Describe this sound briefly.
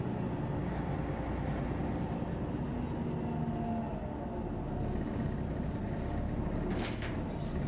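Inside a Volvo B10BLE single-deck bus on the move: its diesel engine running steadily, the pitch rising and falling several times as the bus speeds up and slows.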